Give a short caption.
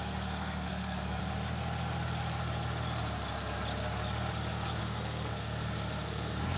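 Vehicle engine idling steadily.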